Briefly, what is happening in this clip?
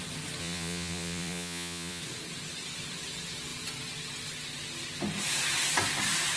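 Ground chili paste with garlic and shallots sizzling steadily in hot oil in a wok.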